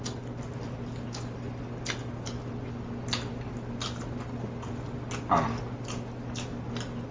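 Close-miked eating sounds of barbecue ribs and macaroni and cheese: wet chewing with scattered sharp lip-smacks and mouth clicks. A steady low hum runs underneath, and there is one short falling sound about five seconds in.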